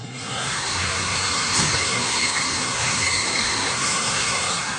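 A motor's whine over a rushing noise, swelling up about half a second in, holding steady with a slight wavering in pitch, and easing off near the end.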